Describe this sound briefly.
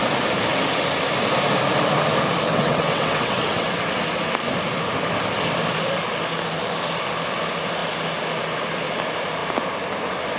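Road traffic on a motorway bridge, with lorries and cars crossing.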